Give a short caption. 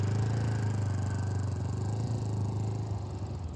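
Yezdi Adventure's single-cylinder engine running at steady low revs as the motorcycle rolls slowly past on gravel.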